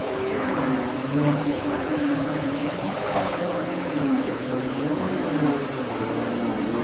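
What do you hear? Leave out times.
Upright vacuum cleaner running continuously while it is pushed back and forth over a carpet runner. Its motor hum rises and falls slightly with each stroke over a steady high whine.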